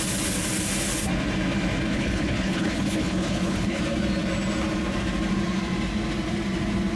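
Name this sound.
trousers topper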